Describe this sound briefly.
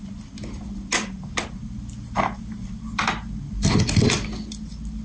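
Light clicks and taps of Märklin H0 model freight wagons being set down and shuffled into a row on a wooden desk.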